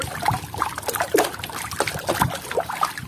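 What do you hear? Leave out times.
A hand swishing a toy elephant through a tub of muddy water, splashing and sloshing.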